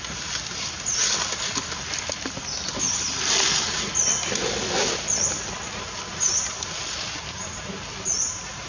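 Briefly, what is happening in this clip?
Dry fallen leaves crackling and rustling as macaques shift and scramble over them.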